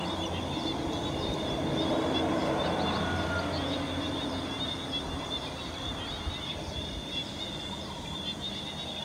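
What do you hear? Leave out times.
Rural dawn ambience: a steady high insect trill under scattered bird chirps.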